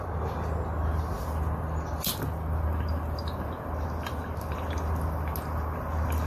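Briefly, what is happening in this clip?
Water bubbling in a glass recycler bong as smoke is drawn through it, a steady low gurgle, with a couple of sharp clicks.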